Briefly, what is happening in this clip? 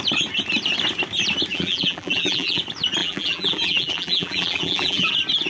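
A brood of young chicks peeping constantly in a dense chorus while they feed, with scattered light pecking taps at the feed dish.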